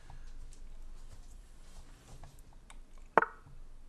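One short, sharp click about three and a half seconds in: the lichess move sound as the opponent's move lands on the board. Under it there is faint low room hum and a few soft clicks.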